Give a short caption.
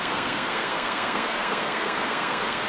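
Underground cave river rushing steadily over rock, a constant loud wash of water, with a few brief knocks or splashes.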